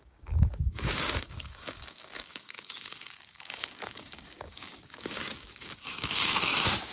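Dry fallen leaves rustling and crackling as a hand brushes through the leaf litter, getting louder near the end. A brief low thump comes about half a second in.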